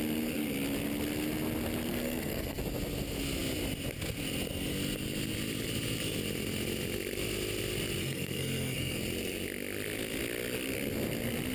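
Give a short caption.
Supermoto motorcycle engine heard from on board, revving up hard again and again and dropping back quickly at each shift and corner entry, as the bike is ridden fast around a tight track.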